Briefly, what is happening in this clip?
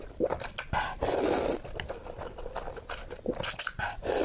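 Close-up eating sounds.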